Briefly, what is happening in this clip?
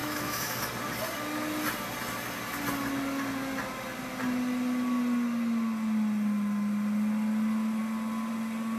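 Pampered Chef Deluxe Cooking Blender running its smoothie program, the motor blending a fruit smoothie. The motor's pitch drifts as the program varies the speed.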